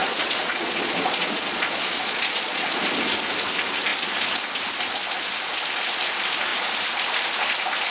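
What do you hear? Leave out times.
Heavy rain pouring steadily in a thunderstorm.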